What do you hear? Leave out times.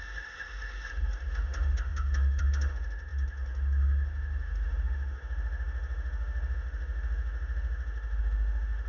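Sawmill machinery running steadily.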